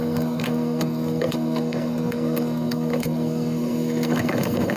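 Unboxing a plastic foam dart blaster: scattered sharp clicks and taps of plastic and packaging being handled, over a steady low hum.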